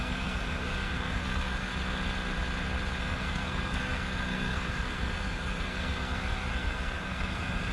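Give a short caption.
Kolb FireFly ultralight's engine and pusher propeller running steadily in flight, holding one constant pitch throughout.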